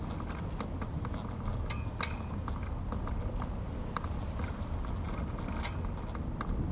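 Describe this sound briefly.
A bicycle rolling on a concrete path, heard from a handlebar-mounted GoPro: steady wind and tyre rumble, with frequent small clicks and rattles from the bike and camera mount over the bumps.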